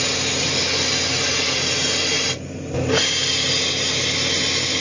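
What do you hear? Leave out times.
A toy-car body being hand-sanded with 800-grit sandpaper.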